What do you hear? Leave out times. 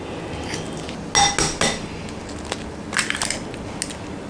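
A metal fork clinks and scrapes against a glass mixing bowl while mashing banana.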